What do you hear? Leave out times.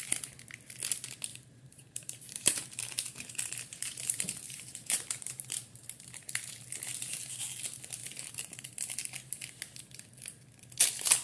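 Foil wrapper of a Pokémon trading-card booster pack crinkling and tearing as it is opened by hand.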